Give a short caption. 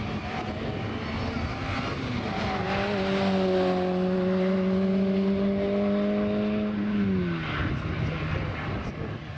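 Peugeot 106 rally car's four-cylinder engine running hard at high revs.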